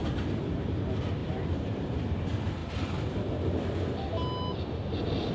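A train rolling past, a steady rumble of wheels on the rails.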